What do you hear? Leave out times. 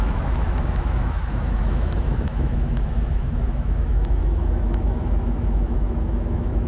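Steady low engine, road and wind rumble of a classic car driving in traffic, heard from inside the car.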